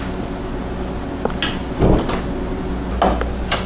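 A few scattered light knocks and clicks, the loudest a dull thump about two seconds in.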